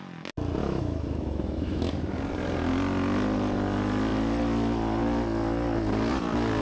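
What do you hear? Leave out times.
Sport quad engines, among them a Yamaha Raptor 700's big single, revving and pulling along a dirt trail, the pitch rising and falling with the throttle.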